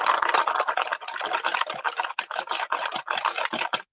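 Wet, paint-coated wooden beads rolling and clicking against each other and the paper bowl as it is swirled: a dense, continuous rattle of small clicks that stops suddenly at the end.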